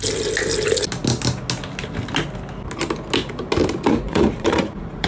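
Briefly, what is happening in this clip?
Skincare ASMR sounds.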